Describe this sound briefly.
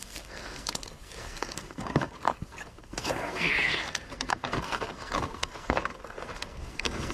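Irregular footsteps, knocks and rustling as people move about and handle debris, with short stretches of indistinct low voices.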